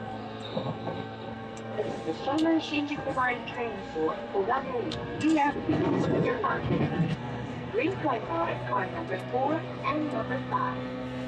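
E231 series electric commuter train running, heard inside the car as a steady low hum, with voices talking over it through most of the stretch.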